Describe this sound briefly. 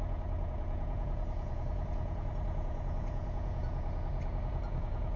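Light aircraft's piston engine running steadily at low power after landing, a constant low drone with no change in speed.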